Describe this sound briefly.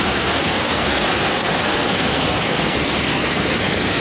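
Steady rush of a creek pouring over small waterfalls and rock cascades.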